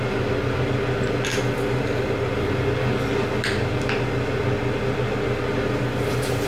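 Steady low hum of a room fan, with three light taps and clicks, two of them close together about three seconds in as a plastic cream tube is set down on the stone counter.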